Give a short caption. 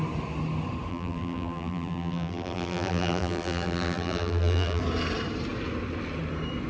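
Sydney Trains electric passenger train running through the station.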